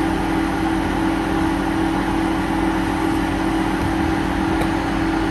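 A steady low hum under a faint even hiss, with one small click near the end.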